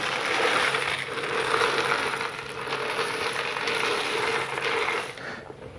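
Dried chickpeas poured from a plastic container into plastic-mesh cells in a glass baking dish, a steady rattling stream that dies away shortly before the end.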